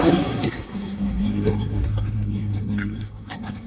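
Steady low motor hum, engine-like and unchanging in pitch, with a few faint clicks over it.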